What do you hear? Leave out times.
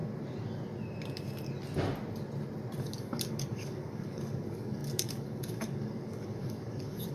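A kitten playing on a tiled floor, batting a small hard object so that it clicks and taps against the tiles. The taps are scattered and irregular.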